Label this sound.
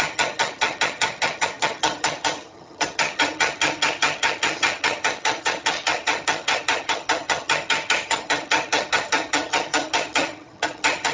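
hammer on anvil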